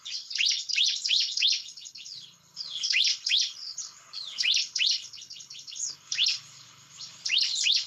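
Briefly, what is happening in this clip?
Bar-winged prinia (ciblek) calling.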